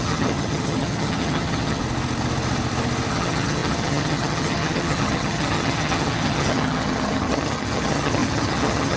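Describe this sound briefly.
Kohler 725 cc V-twin four-stroke engine turning a propeller through a chain reduction drive, running steadily at moderate speed.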